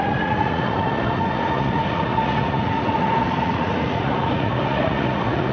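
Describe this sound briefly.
Traction motors of a CSR Zhuzhou-built metro train whining as it accelerates from the platform.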